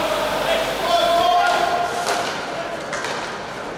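Live ice hockey game sound: faint voices and a held shout from players and spectators in the arena, with a few sharp knocks of sticks and puck during play.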